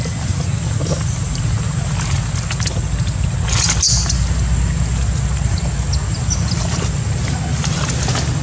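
Long-tailed macaques, with one brief high squeak about three and a half seconds in, over a steady low rumble of wind on the microphone.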